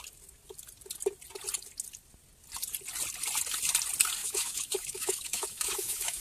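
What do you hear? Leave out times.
Water splashing and trickling in two longer stretches.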